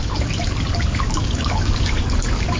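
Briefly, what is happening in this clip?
Shallow stream trickling and babbling over a pebble bed close to the microphone: a steady flow with many small plinks and splashes.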